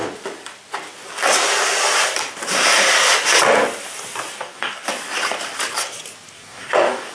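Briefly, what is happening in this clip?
Cardboard scope box being handled and opened: light taps and scrapes.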